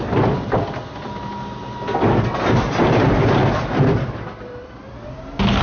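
Refuse truck's rear bin lifter emptying green wheelie bins: a steady whine from the hydraulics, then a couple of seconds of clatter as the bins and rubbish tip and bang into the hopper.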